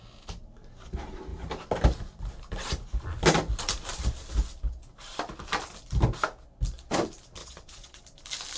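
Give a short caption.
Hands handling trading card boxes and packs on a tabletop: a few light taps.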